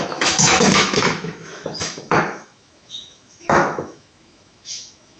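Handling noise: a camera rubbing and knocking against a fleece top, a burst of rustles and clicks, then two sharp knocks about a second and a half apart.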